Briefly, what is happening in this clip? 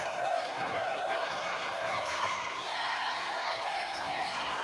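A basketball being dribbled on a hardwood gym floor, with many overlapping voices from the crowd in the stands echoing through the large gym.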